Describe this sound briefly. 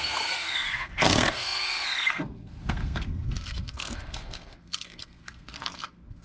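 Milwaukee M12 Stubby cordless impact wrench spinning lug nuts off a wheel.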